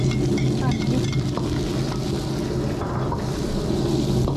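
Shrimp with dried chilies, garlic and scallion sizzling in a hot wok, stirred with a metal ladle that scrapes and clicks against the pan. A steady low hum runs underneath.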